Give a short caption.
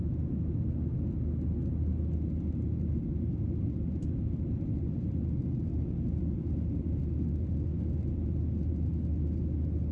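Steady low cabin noise of an Airbus A320 climbing after takeoff: jet engines and rushing airflow heard inside the cabin, unchanging throughout.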